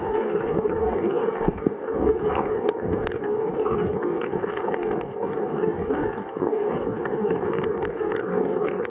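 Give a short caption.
Muffled underwater noise picked up by a camera under the water.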